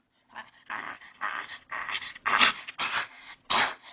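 A person panting in short, ragged, breathy huffs, about two a second, as a deliberately silly noise.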